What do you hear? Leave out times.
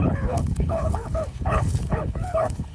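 Several beagles baying together without pause, their calls overlapping as the pack runs a scent line. Wind buffets the microphone with a low rumble underneath.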